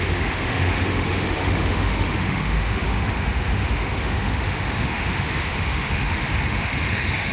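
Steady outdoor city ambience: a low, even rumble of traffic with wind on the microphone.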